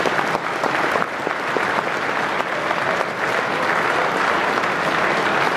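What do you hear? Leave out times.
Audience applauding: many people clapping steadily in a large hall.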